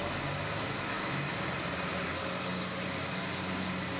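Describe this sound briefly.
Adelaide Metro 3000-series hybrid diesel railcar moving along the platform.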